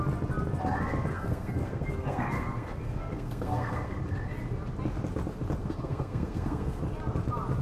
Formosa Boulevard Station, Kaohsiung City - Hand luggage
Hand luggage, Frog broadcasting, Sony PCM D50
高雄市 (Kaohsiung City), 中華民國, 5 April 2012, 23:21